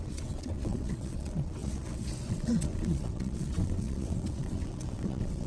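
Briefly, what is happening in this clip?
Inside a car rolling down a steep gravel road: a steady low rumble of tyres on loose gravel and stones, with scattered small sharp ticks.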